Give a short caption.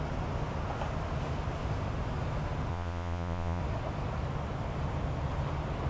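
Steady low outdoor rumble.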